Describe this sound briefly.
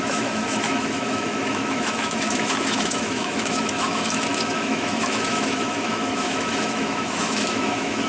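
Propane burner running steadily under a keg boil kettle, with the crackle of wort at a rolling boil.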